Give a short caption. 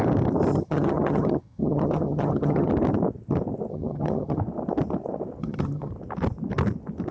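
Wind buffeting a phone microphone: loud, irregular rumbling gusts with many short knocks.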